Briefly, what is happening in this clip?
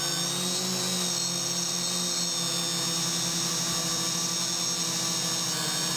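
Six brushless motors and propellers of a CarbonCore Y6 multirotor, mounted in three coaxial pairs, droning steadily in flight, heard close up from a camera hard-mounted on the frame. The pitch wavers slightly now and then as the motor speeds adjust.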